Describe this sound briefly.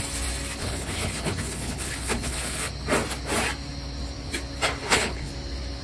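MIG welder tack-welding expanded steel mesh onto a rack frame.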